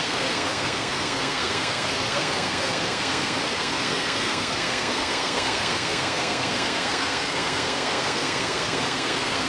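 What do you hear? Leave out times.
Steady rush of flowing river water, a loud, even noise that does not change.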